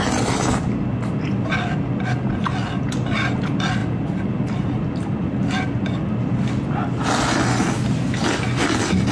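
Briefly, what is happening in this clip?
Close-up eating sounds.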